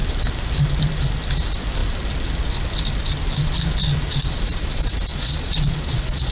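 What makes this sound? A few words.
beaver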